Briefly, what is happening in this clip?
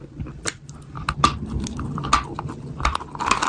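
A block of white chalk being bitten and chewed: a dense run of sharp, crisp crunches as it breaks between the teeth.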